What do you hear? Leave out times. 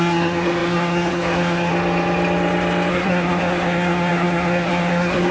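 Frick circular sawmill running steadily at a constant pitch, its tone shifting slightly a few times.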